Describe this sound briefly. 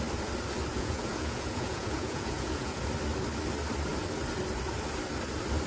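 Steady, even rushing noise of the forest surroundings.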